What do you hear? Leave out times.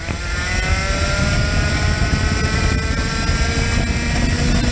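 Racing kart engine running at speed.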